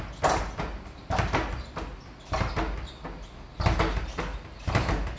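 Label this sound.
speed bag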